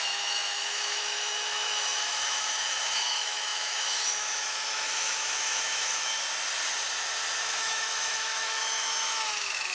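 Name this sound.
circular saw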